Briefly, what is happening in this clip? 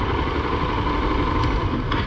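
Sugarcane harvesting machinery working in the field: a steady heavy diesel drone.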